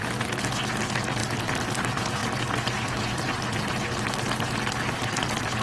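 Army stew (budae jjigae) broth boiling in a pan: a steady bubbling with many small pops.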